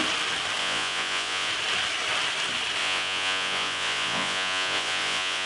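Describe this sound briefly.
Minced meat sizzling steadily as it browns in a non-stick frying pan, with a wooden spatula stirring through it now and then.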